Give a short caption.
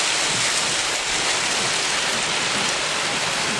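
Rain pelting the car's windshield and roof, heard from inside the vehicle as a steady, unbroken hiss.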